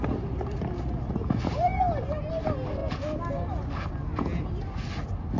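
Children's voices calling out across the tennis courts, with a few sharp pops of racquets striking a green low-compression tennis ball during a rally.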